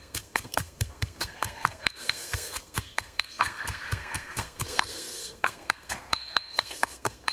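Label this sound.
mortar and pestle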